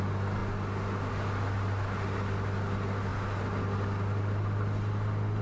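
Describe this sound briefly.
Car engine heard from inside the cabin, running hard at speed under acceleration.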